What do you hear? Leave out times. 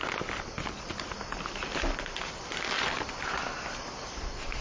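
Heavy wrapping paper and a gift box being handled and unwrapped: irregular rustling and crinkling with small clicks and knocks.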